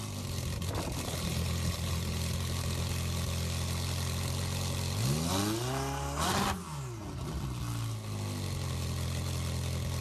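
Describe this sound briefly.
Ferrari 488 GTB's twin-turbo V8 breathing through a Capristo full exhaust system with 100-cell catalytic converters, stationary. It idles steadily.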